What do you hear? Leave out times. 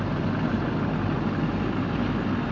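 Engine of a compact mini loader running steadily, heard from inside its cab, with a handful of short sharp clicks or knocks.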